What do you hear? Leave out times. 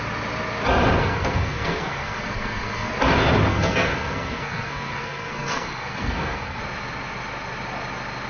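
Tractor engine running steadily while its tipping trailer body is lowered after unloading a load of crimped maize grain.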